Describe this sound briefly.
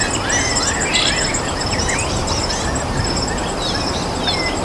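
Steady background noise with many short, high chirps scattered throughout and a faint steady high whine, like birds and insects in the background.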